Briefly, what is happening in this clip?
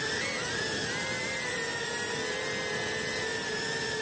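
Whine of a GEPRC CinePro 3-inch 4S FPV drone's brushless motors and propellers in flight, heard through its onboard camera.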